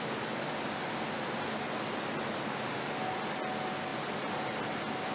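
Steady, even hiss of factory background noise on a vehicle assembly line, with a faint thin whine joining about halfway through.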